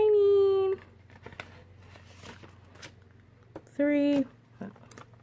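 Two drawn-out spoken syllables with faint rustling and clicking of paper bills and plastic binder envelopes being handled between them, over a low steady hum.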